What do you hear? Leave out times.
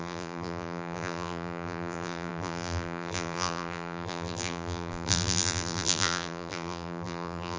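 Eating sounds: a crisp cracker being bitten and chewed with short crunches, and a spoon and fork clinking and scraping against a plastic bowl of noodles. The sharp crackles come in scattered clusters, with no steady rhythm.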